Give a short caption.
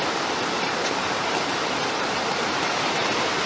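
Steady rain falling, an even hiss that holds without breaks.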